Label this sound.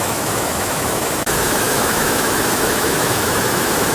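water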